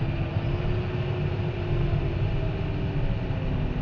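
John Deere tractor's engine and drivetrain running steadily under way, heard from inside the cab: a low rumble with a faint whine that wavers slightly in pitch.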